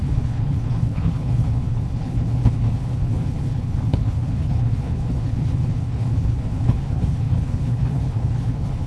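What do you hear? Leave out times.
Steady low rumble.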